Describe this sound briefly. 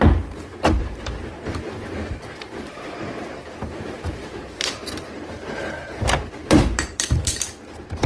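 Plastic door trim panel of a 2019 Kia Optima being pried off its retaining clips with a plastic trim tool.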